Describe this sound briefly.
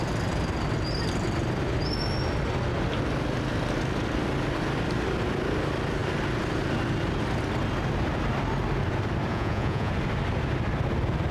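Hot oil sizzling and bubbling steadily as shrimp-topped bánh mì pieces deep-fry in a steel pot, under a steady low rumble of street traffic.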